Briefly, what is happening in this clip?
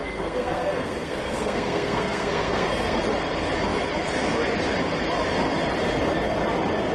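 Locomotive-hauled passenger train pulling into an underground station platform: a steady, loud rumble of the locomotive and wheels that builds as it passes.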